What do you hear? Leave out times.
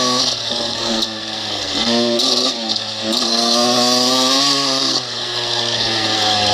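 Kawasaki KX125's freshly rebuilt 125cc two-stroke single revving up through the gears in several rising pulls.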